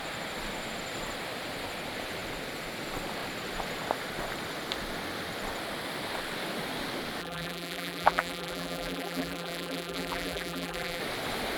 金崙溪, Liqiu, Jinfeng Township - Stream sound
Stream sound, Bird cry